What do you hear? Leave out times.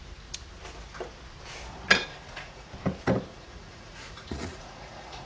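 Handling sounds as a brush is lifted out of an open can of wood stain on a workbench.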